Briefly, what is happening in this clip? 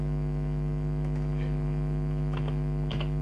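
A handful of scattered keypresses on a laptop keyboard as a short password is typed, over a steady electrical hum.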